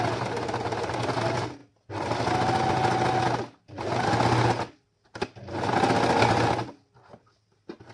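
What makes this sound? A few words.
sewing machine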